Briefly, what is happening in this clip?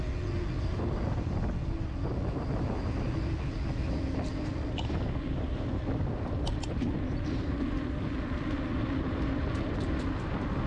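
Wind buffeting the microphone of a camera riding along on a moving bicycle, with tyre and road noise and a steady hum underneath.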